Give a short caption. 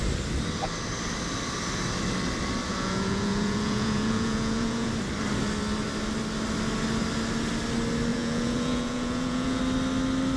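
MV Agusta Brutale 675's three-cylinder engine pulling steadily, its note rising slowly through the revs, under heavy wind rush.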